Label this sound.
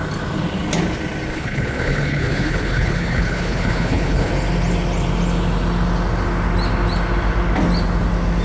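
truck engine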